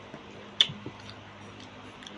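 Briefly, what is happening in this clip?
Close-up eating sounds: scattered sharp wet clicks and smacks of the mouth and lips as a woman bites and chews mango slices, over a faint steady room hum.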